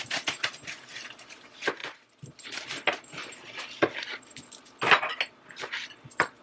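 Kitchen knife chopping vegetables on a cutting board: a quick run of chops at first, then scattered knocks and clicks of the knife and utensils.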